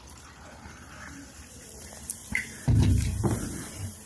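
Carbonated cola poured from a plastic bottle into a glass: a faint trickle with fizzing. About three seconds in comes a knock, the bottle being set down on a wooden table, with the fizz hissing on after it.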